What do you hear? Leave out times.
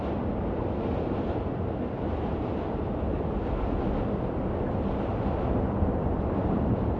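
A train running on its rails: a steady rumble.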